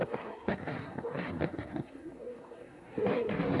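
An irregular run of sharp clicks, thickest in the first half, over faint voices; a man's voice comes in louder near the end.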